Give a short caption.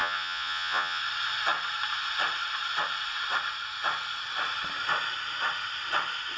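Model steam locomotive sound from a LokSound 3.5 decoder played through a small 20x40 speaker in a Hornby Duchess.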